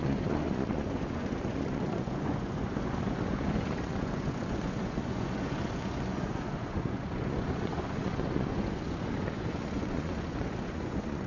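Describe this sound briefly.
Caro 1 homebuilt motorglider's engine and propeller running steadily as the plane rolls down the runway on its takeoff run.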